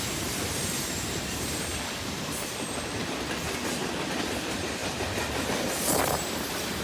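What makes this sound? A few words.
freight train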